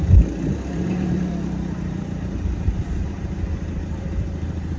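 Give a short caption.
A motor vehicle running: a steady low rumble with a held hum.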